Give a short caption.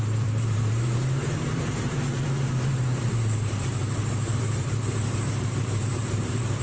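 Freshly built turbocharged SML race engine running on an engine dyno in its first warm-up after start-up, its note stepping up and back down a couple of times.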